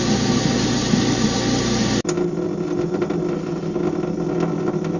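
Kitchen garbage disposal running with the tap on: a steady motor hum under the rush of running water. It cuts off abruptly about two and a half seconds in and gives way to water dripping, many quick small drips over a low steady hum.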